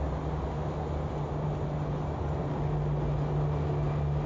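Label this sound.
jet airliner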